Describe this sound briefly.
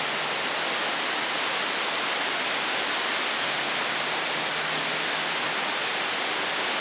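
Rushing rainwater: a rain-swollen, muddy creek running fast and a stream of runoff pouring down from above and splashing, heard as one steady rush of water.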